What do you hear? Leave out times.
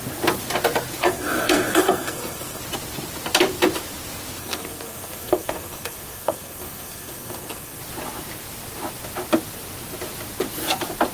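Irregular small clicks, taps and scrapes of hands working a PCI Express expansion card and its metal bracket into a slot inside a Mac Pro's case.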